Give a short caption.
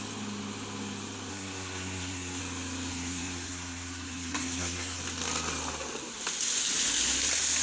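Caterpillar D6R XL bulldozer's diesel engine working, its pitch dropping and rising several times as the revs change.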